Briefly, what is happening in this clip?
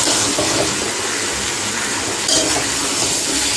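Metal spatula scraping and knocking against a metal kadai as boiled potato pieces are stirred through frying masala, over a steady sizzle of hot oil. The clinks and scrapes come irregularly.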